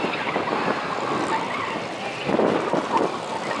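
A Mini being driven hard around the cones: its engine revving over a steady rushing noise of tyres and wind, with a few sharper noises about two and a half seconds in.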